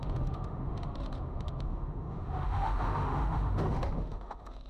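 Car's engine and tyre rumble heard from inside the cabin, with a louder rushing noise from about two and a half seconds in. The noise dies down near the end as the car brakes to a stop.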